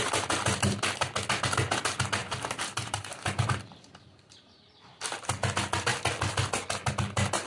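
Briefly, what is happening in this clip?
A packet of Kurkure snacks crinkling as it is handled.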